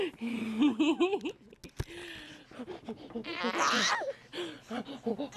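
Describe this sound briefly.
Laughter and giggling between a parent and a baby, in quick runs of short pulses broken by a few high-pitched squeals.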